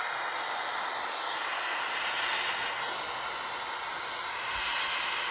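Pencil torch flame hissing steadily while it heats a fluxed brass joint for soldering.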